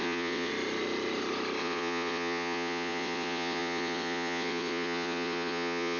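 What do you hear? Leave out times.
A 6,000-watt diesel generator running steadily, a loud, even engine sound.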